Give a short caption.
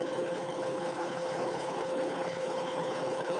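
Massey Ferguson 7360 PL Beta combine harvester running steadily while harvesting, its engine and threshing machinery making a steady drone with a constant whine on top.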